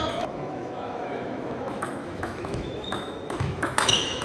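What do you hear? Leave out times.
Table tennis ball clicking in a rally: a quick series of sharp ticks as the celluloid-type ball bounces on the table and is struck by the rubber-faced bats, with hall reverberation.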